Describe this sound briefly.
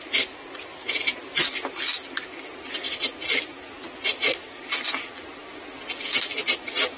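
V-tool carving gouge cutting grooves into a small limewood carving: many short, faint scratchy cuts at irregular intervals.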